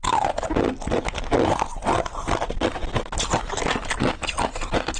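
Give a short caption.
Pink freezer frost and hard ice being bitten and chewed right at close lapel microphones: a dense, continuous crunching and crackling that never lets up.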